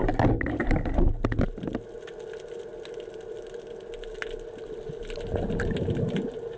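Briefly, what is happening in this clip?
Underwater sound.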